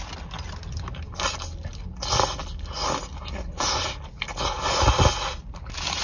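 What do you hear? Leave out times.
Close-up eating sounds: a plastic bag crinkling, bites and wet chewing of a soft bread sandwich stuffed with tofu skin, in irregular bursts over the low steady hum of a car cabin.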